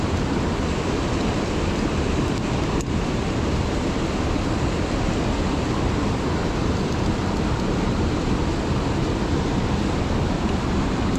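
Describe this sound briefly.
Steady rush of a mountain stream and waterfalls in a narrow rock gorge, an even roar of water with a few faint clicks.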